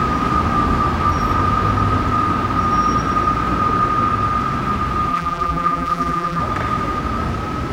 Panorama sonoro: cigarras em árvores no Calçadão e em uma praça próxima cantavam, veículos transitavam por uma rua transversal ao Calçadão e pedestres circulavam pelo local. Um chafariz funcionava e a água circulava por ele.
Sound panorama: cicadas in trees on the boardwalk and in a nearby square sang, vehicles crossed a street cross the boardwalk and pedestrians circulated around the place. a fountain worked and water flowed through it.